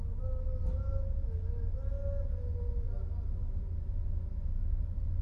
Magnetic Resonance Centre and Gainsborough Grove, Newcastle upon Tyne, UK - Gainsborough Grove
Two men singing in Newcastle University grounds, taxi waiting on street then drives off. Recorded on Sony PCM-M10 out of window of terraced house on Gainsborough Grove. Around midnight.
31 March 2016